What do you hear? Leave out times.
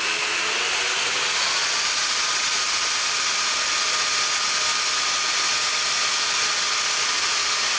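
Electric drill driving a Powerfix 90-degree angle adapter.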